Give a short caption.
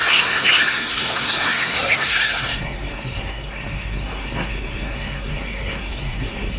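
Savanna ambience.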